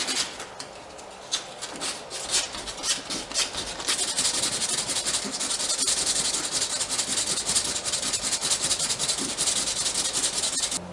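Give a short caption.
Hand sanding over the cured epoxy around a chainplate slot in a fiberglass deck, with quick back-and-forth scratching strokes.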